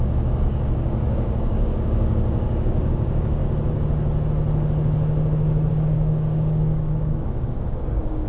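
Straight-piped Cat 3406E diesel in a Kenworth W900 running steadily under load. Near the end, the engine note drops and a high whine slides down in pitch.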